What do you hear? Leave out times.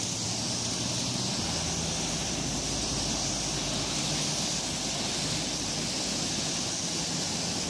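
Steady rain falling, an even hiss.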